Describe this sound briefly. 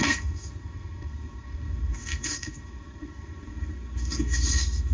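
Double-sided craft tape being laid around a card aperture: faint rustling of tape and paper, with a few sharp clicks.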